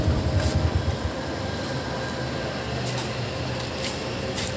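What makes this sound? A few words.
motorcycle engine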